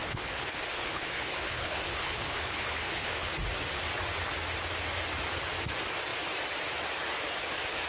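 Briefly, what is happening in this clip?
Steady rain falling, with occasional sharp taps from larger drops scattered irregularly through it.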